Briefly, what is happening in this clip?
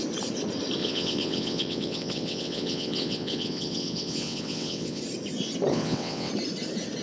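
Swiftlets twittering.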